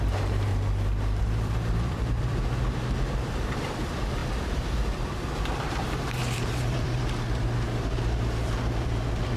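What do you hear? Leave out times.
Steyr-Daimler-Puch G (Mercedes G-Class) off-roader's engine running steadily as it drives through water.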